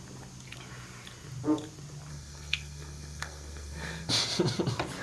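Small lip smacks and mouth sounds of someone tasting a soda he has just sipped, over a low steady hum; a man's voice comes in about four seconds in.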